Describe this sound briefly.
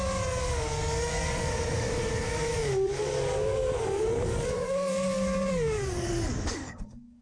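FPV racing quadcopter's brushless motors and propellers whining, heard from the onboard camera, the pitch rising and falling with throttle over a low rushing noise.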